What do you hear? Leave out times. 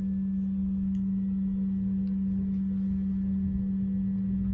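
Cabin sound of a Sinara-6254 trolleybus: a strong, steady low hum that holds one pitch, over an uneven low road rumble, with a few faint clicks.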